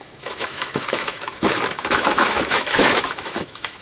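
Plastic blister packs on cardboard toy-car cards crinkling and clicking against each other and the cardboard case as a stack of cards is handled and pulled out. The crackling is light at first and loudest in the middle, then fades near the end.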